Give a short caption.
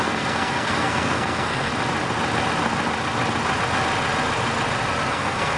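A few clicks and knocks.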